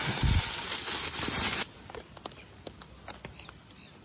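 Dry basmati rice pouring from a plastic bag into an aluminium pot of water: a loud, steady hissing patter with one dull thump about half a second in. It cuts off abruptly about two seconds in, leaving a quiet outdoor background with faint scattered clicks and a few short chirps near the end.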